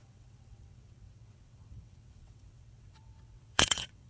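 Wooden Victor snap mouse trap going off near the end: one sharp snap with a brief clatter, its bar stopped by a Nerf foam dart wedged in the trap.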